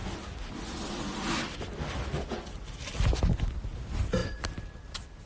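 Handling noise on a phone's microphone: soft rustling, then a few light knocks and clicks about halfway through as the phone is held and moved.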